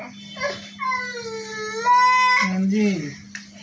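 A baby's long, high-pitched squealing cry starting about a second in, held for over a second, then breaking into a lower voice that falls in pitch.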